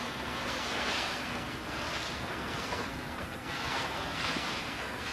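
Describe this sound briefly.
Wind buffeting the microphone on a boat under way, with a steady rush of water and motor noise.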